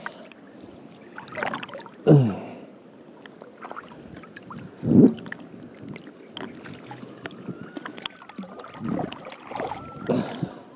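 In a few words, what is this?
paddle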